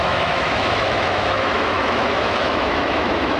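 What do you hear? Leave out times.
Airliner's jet engines on landing approach, a loud steady rush of engine noise.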